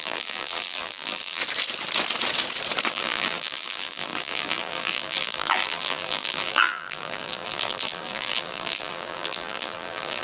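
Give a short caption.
Newspaper rustling and crinkling under Chihuahuas' paws as they walk and scramble across it.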